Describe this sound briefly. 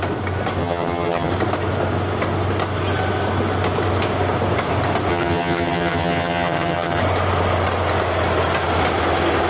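InterCity 125 (Class 43 HST) coaches rolling past at low speed, their wheels clicking over rail joints.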